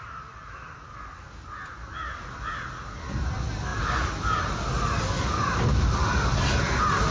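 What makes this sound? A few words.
crow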